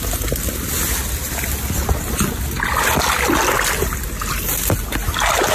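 Water splashing and sloshing in a shallow reedy pond as a cage fish trap is set down into it, in two bouts, with a couple of sharp clicks between them.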